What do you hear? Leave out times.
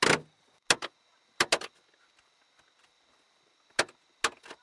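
Hand coping saw cutting notches into a small wooden block held in a vise, a rasping back-and-forth with a few short pauses.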